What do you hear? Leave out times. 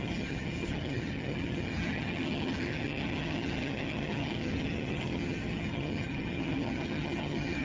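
Double-stack intermodal freight train passing close by: a loud, steady rumble and clatter of the well cars' wheels on the rails. A thin, steady high tone runs through it.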